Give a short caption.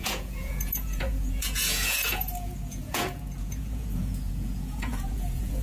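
Metal spatula scraping and tapping on a tawa (flat griddle) as a stuffed paratha is pressed and turned.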